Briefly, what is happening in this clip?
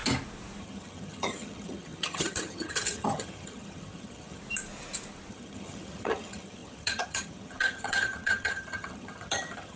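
Scattered clinks and knocks of kitchenware: a spoon against a coffee jar and a copper cezve on a wooden board.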